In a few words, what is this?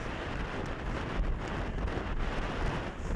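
wind noise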